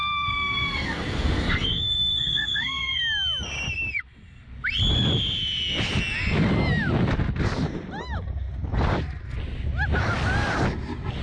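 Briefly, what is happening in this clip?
Two riders on a slingshot reverse-bungee ride screaming as they are launched and flipped.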